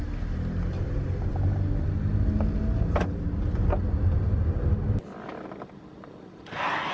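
Car driving off with the driver's window open: a steady low rumble of engine and road noise inside the cabin, which cuts off abruptly a little over halfway through. A short hiss follows near the end.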